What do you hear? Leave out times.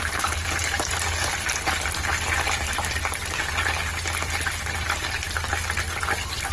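Chicken pieces frying in hot oil in a wide pan: a steady sizzling hiss with scattered crackles and pops.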